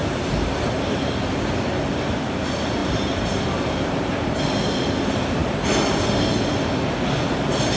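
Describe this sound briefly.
Water-ride boat running along its flume channel toward the conveyor lift.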